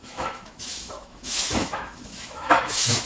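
Broom sweeping a hard floor: three main swishing strokes, the loudest near the end, with lighter scuffs between.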